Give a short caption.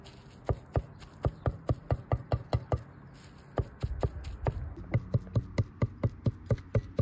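Cleaver chopping balls of cooked wild greens on a wooden chopping block.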